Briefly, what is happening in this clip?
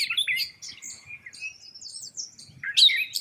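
Gray catbird singing: a long run of short, varied, high-pitched notes, with a few brief pauses between phrases.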